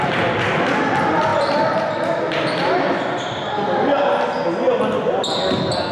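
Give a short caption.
A basketball being dribbled on a hardwood gym floor during a game, with players' voices calling out over it, the whole echoing in a large gymnasium.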